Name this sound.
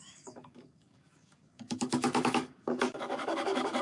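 nail gun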